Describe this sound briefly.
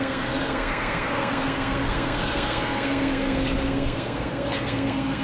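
Claas Jaguar 940 forage harvester chopping grass: a loud, steady machine drone with a held whine and a rushing noise that swells and ebbs.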